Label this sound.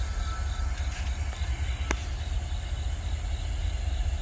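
insects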